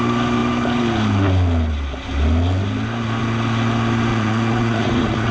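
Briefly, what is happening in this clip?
Motorcycle engine idling in traffic.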